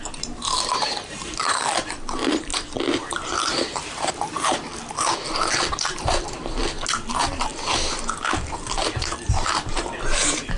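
Close-miked chewing of a mouthful of rice and vegetables, with many sharp, irregular crunches.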